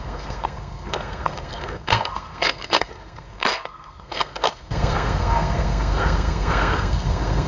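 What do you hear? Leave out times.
Nerf foam-dart blasters being fired during play.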